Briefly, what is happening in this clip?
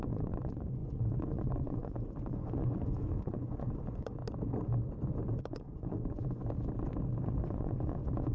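Mountain bike descending a rough dirt trail: a steady rumble and rattle of tyres, frame and chain shaking over the ground, with a few sharp clicks and knocks along the way.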